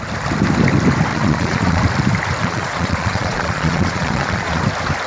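Shallow river water flowing and babbling over a stony bed, a steady rushing hiss. Gusts of wind knock on the microphone, strongest near the end.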